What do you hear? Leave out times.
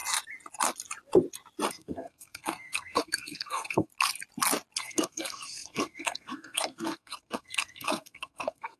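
People eating noodles close to the microphone: a run of short, irregular wet chewing clicks and mouth smacks.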